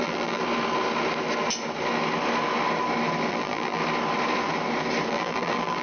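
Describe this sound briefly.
Jack LaLanne Power Juicer's electric motor running steadily while juicing vegetables, a constant hum with a high whine.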